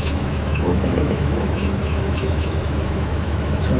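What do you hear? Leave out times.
Glass bangles clinking in short, irregular chinks as the wearer's hands move.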